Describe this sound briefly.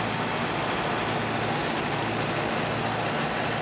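Vintage tractor engine running steadily under load, belt-driving a Girard & Fils threshing machine. The thresher adds a continuous mechanical rattle and rumble.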